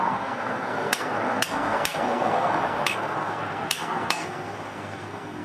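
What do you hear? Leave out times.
A steady machine noise runs throughout.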